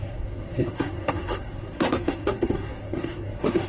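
Scattered clicks and taps of hands handling wires, a rocker switch and plastic terminal connectors on a bench, over a steady low hum.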